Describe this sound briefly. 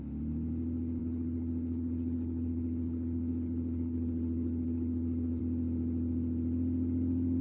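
Car engine and road noise heard from inside the cabin while driving, a steady low drone.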